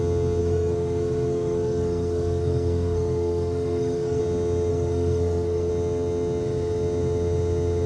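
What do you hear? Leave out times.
Steady cabin drone of a Boeing 717 in flight after takeoff: its two tail-mounted Rolls-Royce BR715 turbofans and the airflow give a constant hum with a strong steady whine, heard from inside the cabin.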